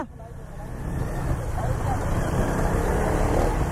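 Motorcycles riding along a rough dirt road: a steady low rumble of engine, tyres and wind that grows louder over the first second or so.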